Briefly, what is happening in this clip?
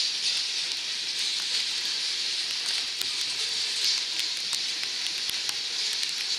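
Steady hiss of falling rain, mixed with the rolling of a passing freight train's covered hopper cars, wheels running over the rails, with many small scattered clicks throughout.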